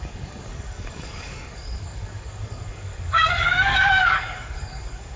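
Wild Asian elephant trumpeting once, a loud pitched call with a slight bend in pitch lasting about a second, a little over three seconds in.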